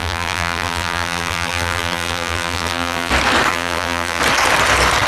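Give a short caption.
H0-scale model train, a diesel locomotive hauling freight wagons, running along the track with a steady rolling rumble and a low motor hum.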